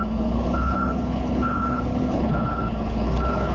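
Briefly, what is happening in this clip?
John Deere 310J backhoe loader's diesel engine running as the machine moves, its pitch rising and falling.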